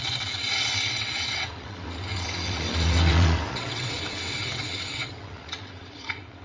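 Stick-welding arc from a GOMES ARC 220 welder at a middle current setting: the electrode burning with a steady crackling hiss over a low buzz, loudest about three seconds in, then the arc breaks off about five seconds in. It is heard as a recording played back on a phone.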